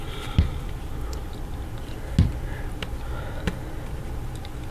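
Light clicks and knocks of small craft items being handled and set down on a work table: two sharper knocks, about half a second in and a little over two seconds in, with a few fainter ticks after.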